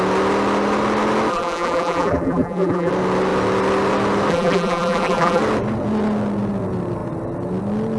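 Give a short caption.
A Ford Focus ST track car's engine heard loud from inside the cabin while being driven hard on a circuit. The engine note climbs under throttle and drops back sharply several times, as at upshifts. In two quieter, lower-pitched stretches it eases off, as when slowing for corners.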